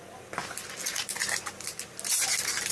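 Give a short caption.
Foil Magic: The Gathering booster pack wrapper crinkling and being torn open by hand.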